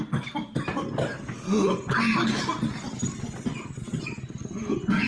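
A man coughing in repeated fits after inhaling a dab of cannabis wax, with the strongest bout about one and a half seconds in and another near the end.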